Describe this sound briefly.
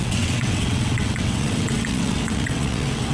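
Steady low hum of a running engine.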